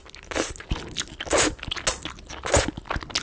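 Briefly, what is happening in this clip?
Close-miked crunching and chewing of crispy batter-fried tangsuyuk (sweet and sour pork), with irregular crackling bites.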